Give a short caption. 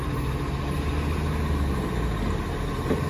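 Diesel engine of an Iveco side-loader recycling truck running as it creeps up the street.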